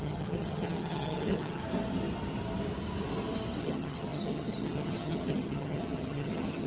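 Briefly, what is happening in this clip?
Keihan 3000 series train pulling away along the platform.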